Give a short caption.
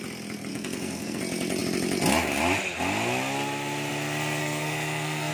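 Robin NB231 brush cutter's small two-stroke engine idling.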